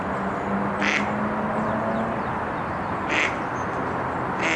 Variante à, Almada, Portugal - Garden ambience, Almada
Garden ambience @ Barreiro. Recorded with Zoom H6 XY stereo mic.
14 April 2017